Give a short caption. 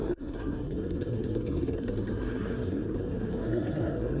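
Motorcycle engine running steadily while riding.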